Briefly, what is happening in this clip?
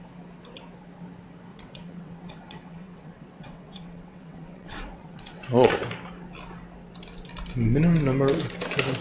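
Computer keyboard typing in scattered keystrokes.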